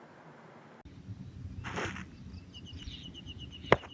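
Drill movement on asphalt: a brief swish of movement about two seconds in, then a single sharp stamp of a shoe on the asphalt just before the end as the about-turn is completed. A bird chirps rapidly in a quick run of high notes through the last second.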